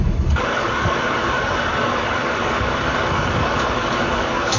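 Metal lathe running steadily as a boring tool cuts into a spinning workpiece, an even whirring hiss with a few light ticks near the end. It is preceded by about half a second of car cabin road noise.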